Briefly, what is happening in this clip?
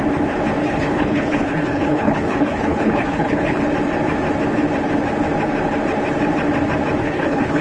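End mill taking a steady cut along the edge of a metal part clamped in a vise, the milling machine running with an even hum that holds two steady tones.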